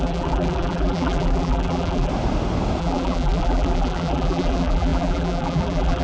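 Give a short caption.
Steady rumbling wind noise buffeting the microphone, mixed with a rush of water from the river and weir.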